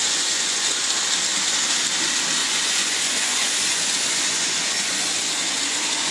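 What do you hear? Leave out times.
Märklin model trains running on metal track: a steady whir from the locomotives' electric motors and wheels on the rails, with a constant high hiss.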